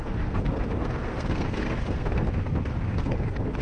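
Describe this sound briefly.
Wind buffeting the microphone of a camera riding on a mountain bike descending a forest trail, with a steady rush of tyre noise and many small knocks and rattles from the bike over rough ground.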